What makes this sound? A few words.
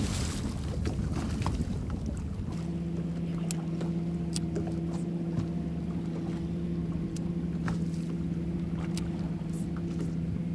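boat motor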